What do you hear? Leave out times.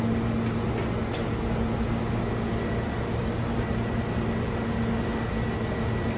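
New York City subway train standing at the platform, its equipment giving a steady hum with a faint high whine.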